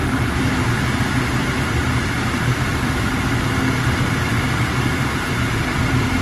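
Steady mechanical whir and hum of an induction hob running under a saucepan of simmering broth, with an even hiss over a low hum.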